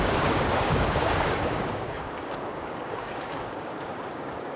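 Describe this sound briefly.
Rushing river water in whitewater, with wind buffeting the microphone.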